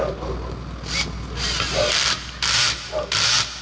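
Cordless drill-driver run in about five short bursts, driving a screw back into a rotary hammer's armature and gear assembly; the later bursts are the loudest.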